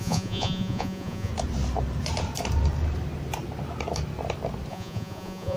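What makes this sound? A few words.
clicks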